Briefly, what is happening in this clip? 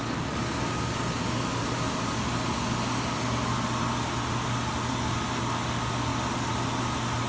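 Artesian Spas South Seas 748B hot tub with its jets running: water churning and bubbling over a steady low hum from the jet pumps.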